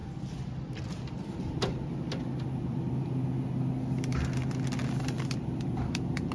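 Steady low hum of supermarket refrigerated display cases, with crinkling and clicks of a plastic-wrapped pasta kit being handled in the second half.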